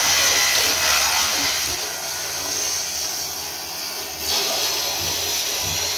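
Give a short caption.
Tools working wood to make wooden rulers.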